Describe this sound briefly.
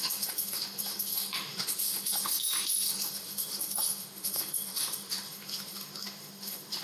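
American bulldog gnawing a twirly bully stick: irregular crunches and clicks of teeth on the chew, with louder spells of chewing now and then.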